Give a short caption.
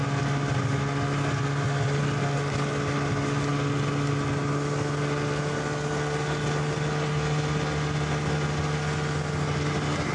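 Snowmobile engine running loud and close at a steady cruising pitch while towing sleds, after climbing in pitch in the first moment.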